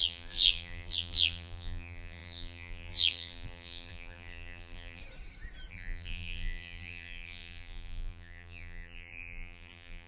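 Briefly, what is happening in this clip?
Birds chirping and singing.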